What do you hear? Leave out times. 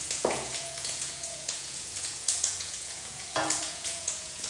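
Chicken pieces frying in hot oil in a non-stick pan until golden brown: a steady sizzle with scattered crackles of spitting oil. A wooden spatula stirs and scrapes them now and then.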